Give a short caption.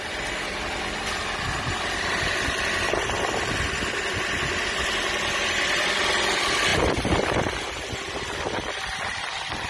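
A car engine idling steadily, with wind buffeting the microphone.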